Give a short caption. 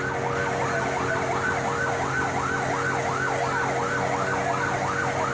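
Fire truck siren sounding a fast yelp.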